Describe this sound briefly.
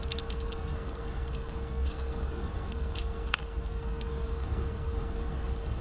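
Scattered light clicks and ticks of steel tweezers against the metal SIM-card holder cover and plastic frame of a Nokia 5630 XpressMusic as the cover is worked into place, over a steady background hum.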